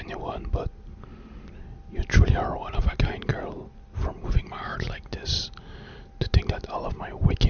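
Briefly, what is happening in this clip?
Close-miked breaths, mouth sounds and soft clicks from a male voice, with no clear words.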